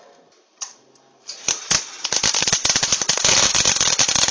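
A single click a little under a second in, then a gasless flux-core MIG welding arc strikes about one and a half seconds in and crackles and spits loudly and irregularly, throwing spatter. The welder is on minimum wire feed and its lowest power setting.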